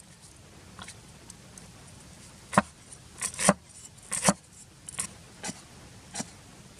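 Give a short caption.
Cleaver chopping and slicing on a thick round wooden chopping board.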